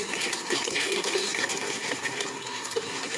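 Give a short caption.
Milk pouring in a steady stream into a metal pressure cooker, splashing into the milk already in the pot as it fills.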